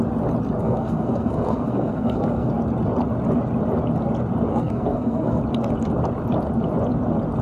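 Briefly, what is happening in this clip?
GE dishwasher running its wash: water spraying and sloshing inside the tub over the steady hum of the pump.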